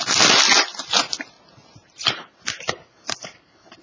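Crinkly foil card-pack wrapper rustling as it is torn open and pulled off, for about the first second. A handful of short, sharp flicks follow as the trading cards are slid apart one by one.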